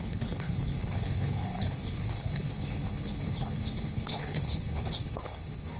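Domestic cat purring, a low pulsing rumble, while her kittens nurse. Faint high chirps sound throughout, and two sharp clicks come in the second half, the second one the louder.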